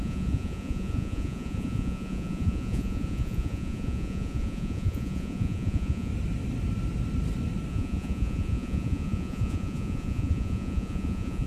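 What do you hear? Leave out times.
Jet airliner cabin noise heard from a window seat on descent: a steady low rumble of engines and airflow with a faint steady whine that sags slightly in pitch.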